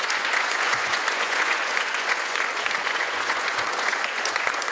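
Audience applauding: a dense, steady patter of many hands clapping at the close of a talk.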